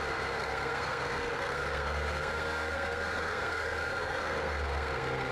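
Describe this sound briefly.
Portable fire pump's engine running hard and steadily, pumping water out through the laid attack hoses.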